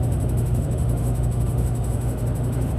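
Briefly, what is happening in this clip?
Steady machine hum and hiss of a screen-printing conveyor dryer running, its blower and belt drive going without change.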